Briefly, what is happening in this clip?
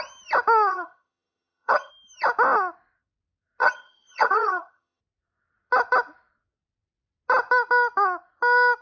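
Rubber chicken squeak toy squeezed over and over.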